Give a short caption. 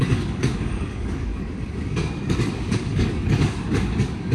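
Freight train of tank cars rolling past, a steady low rumble with rapid, continuous clicking of the wheels over the rail joints.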